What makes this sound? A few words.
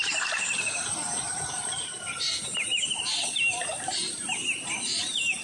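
water splash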